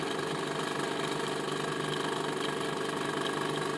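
Drilling machine running steadily, its spindle turning a reamer in a drilled hole in a metal block to finish the hole.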